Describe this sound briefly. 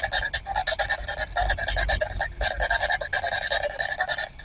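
Spirit box radio scanner sweeping through stations.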